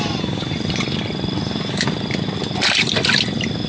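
Water lapping steadily, with a short cluster of sharp clicks a little under three seconds in.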